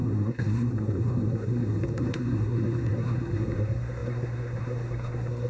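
Steady low hum with a faint steady tone above it, and a couple of faint clicks.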